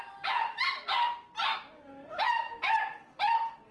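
Beagle puppy barking repeatedly, about eight short, high-pitched barks at roughly two a second.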